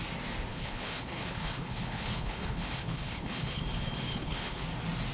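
Chalkboard duster wiping chalk off a blackboard in quick back-and-forth strokes, a repeated dry rubbing hiss that stops near the end.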